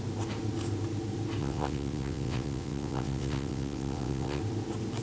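Pen on paper: the tip scratching in short, irregular strokes, a few a second, as small letter shapes are written by hand. A faint steady low hum runs underneath.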